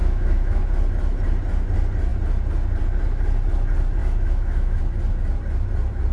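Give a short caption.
Narrowboat's diesel engine running steadily with a deep, even beat, inside a brick canal tunnel.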